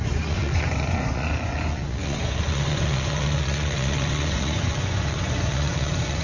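Engine of an off-road mud-bogging vehicle running loud and steady, a low drone holding one pitch.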